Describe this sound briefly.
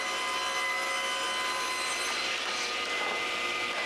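SawStop table saw running with a steady whine while its blade cuts through a sheet of MDF.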